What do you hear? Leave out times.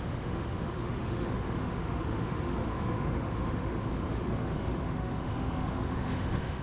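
Inside a 2010 NABI 40-SFW transit bus at highway speed: its Cummins ISL9 diesel engine running under steady cruise, with constant road and tyre noise.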